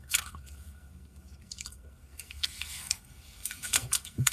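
People chewing soft mochi close to the microphone: scattered wet mouth clicks and smacks over a low steady hum.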